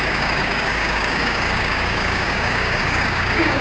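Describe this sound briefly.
Steady rush of fast-flowing floodwater pouring down a street, with a low rumble underneath.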